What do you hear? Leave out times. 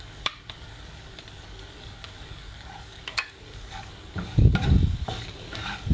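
Ground onion and coconut masala sizzling in oil in a non-stick pan as a wooden spatula stirs it in with freshly added coriander powder.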